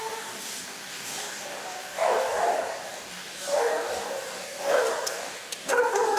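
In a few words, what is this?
dog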